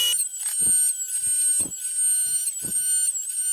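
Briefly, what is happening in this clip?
Wood router on a router table running at high speed, a high-pitched whine that sags briefly again and again as the straight bit cuts each finger-joint slot.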